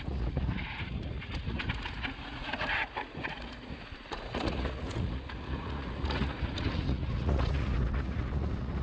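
Wind rushing over the camera microphone as a mountain bike rolls fast down a dirt singletrack, with tyres on loose dirt and scattered clicks and rattles from the bike over the rough ground.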